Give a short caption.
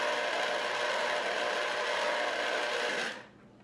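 Electric citrus juicer running as a lime half is pressed down onto its spinning reamer.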